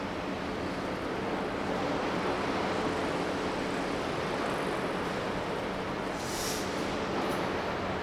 frankfurt, entrance to kunsthalle
reverberation, noise to silence
Frankfurt, Germany, 1 September 2011